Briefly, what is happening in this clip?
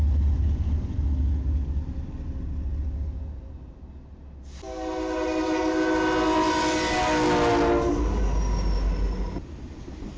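Diesel freight locomotive rumbling as it moves past.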